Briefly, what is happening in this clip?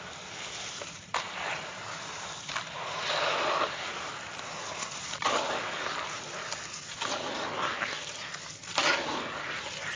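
Hands squeezing and kneading gritty red dirt mixed with water into a paste: wet crunching of grit, with irregular sharp crackles and clicks.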